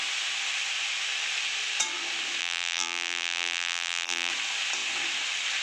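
Chopped onion, capsicum, tomato and green chillies sizzling steadily in hot mustard oil in a metal kadai as a metal spatula stirs and fries them with spices. A couple of sharp clicks of the spatula against the pan come about two and three seconds in.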